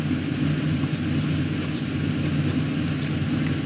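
Wing Sung 601A fountain pen nib scratching lightly across notebook paper in short strokes while lettering a heading, over a steady low hum.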